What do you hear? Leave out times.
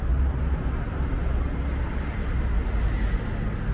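Steady road-traffic noise: a continuous low rumble of passing vehicles.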